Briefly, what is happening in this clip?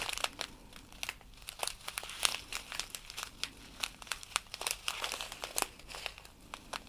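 Clear plastic packets of acrylic diamond-painting drills crinkling faintly as they are handled and turned over, with irregular small crackles throughout.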